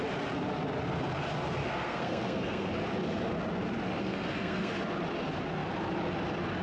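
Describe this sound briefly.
F-35B's F135 jet engine and lift fan running as the jet hovers in vertical-landing mode.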